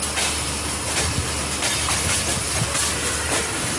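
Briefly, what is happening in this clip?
An express train's coaches running at speed, heard from an open door or window: a steady low rumble with irregular sharp clicks of the wheels passing over rail joints.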